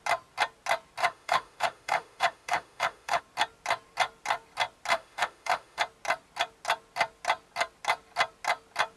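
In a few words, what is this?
ticking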